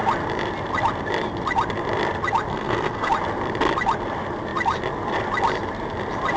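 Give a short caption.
Steady road and engine noise inside a moving vehicle's cab.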